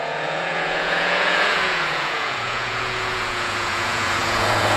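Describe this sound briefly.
Alfa Romeo Giulia GT1300 Junior's twin-cam four-cylinder engine pulling hard as the car drives up the lane.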